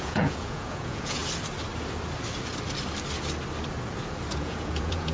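Lemons being handled in a wicker basket: one sharp knock just under half a second in, then soft rustling and a quick run of small ticks near the end.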